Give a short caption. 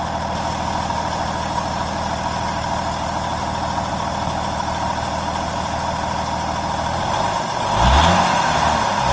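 Audi A4 B5 2.5 V6 (110 kW) heard at its stock exhaust tailpipe, idling steadily.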